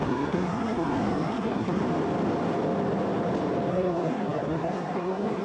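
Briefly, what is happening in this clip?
Class 175 Coradia diesel multiple unit moving past along a station platform: its diesel engines running.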